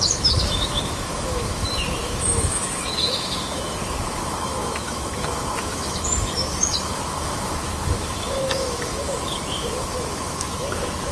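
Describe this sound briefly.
Birds calling.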